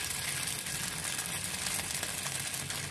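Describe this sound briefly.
Tofu and dried-shrimp fritter frying in hot oil in a wok: a steady sizzle.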